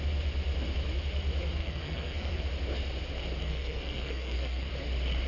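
Low, uneven rumble of wind buffeting the camera microphone, with little else to hear.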